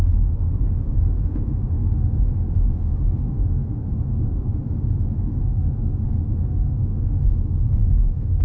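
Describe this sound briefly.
Steady low rumble of road and tyre noise heard inside the cabin of a moving 210-series Toyota Crown Athlete hybrid.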